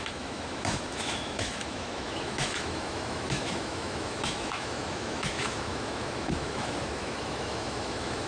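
A machete chopping into a fibrous palm stump: sharp single strikes about once a second, stopping about six and a half seconds in, over a steady background hiss.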